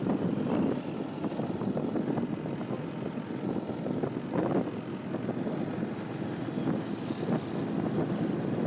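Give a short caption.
Wind rushing and buffeting over the microphone with a vehicle engine running underneath, recorded from a moving vehicle on the road. The noise is steady and loud, with frequent irregular gusts.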